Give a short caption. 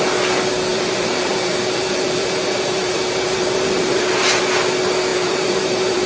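Groomer's hose-type force dryer blowing air through a dog's thick coat: a steady rush of air with a constant motor whine.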